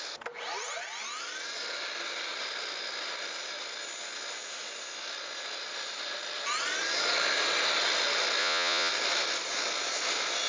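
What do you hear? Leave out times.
Sliding compound miter saw running, its spinning blade cutting bevelled 45-degree miters into wooden muntin bars.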